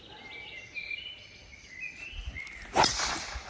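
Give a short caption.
Birds chirping.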